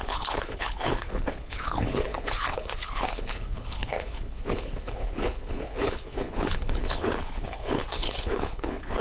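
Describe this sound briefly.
Crushed ice being bitten and chewed close to a lapel microphone.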